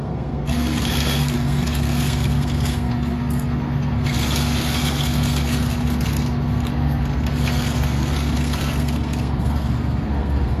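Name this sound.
machinery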